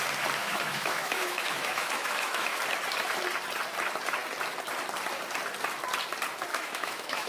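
A large audience of schoolchildren applauding: dense, steady clapping in a hall, with voices mixed in.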